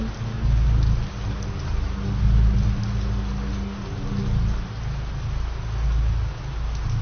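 Steady rain ambience, an even hiss of falling rain with scattered drop ticks. Beneath it runs a low hum that swells and fades every second or so.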